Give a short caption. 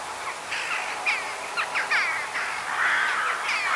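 A flock of birds calling at once.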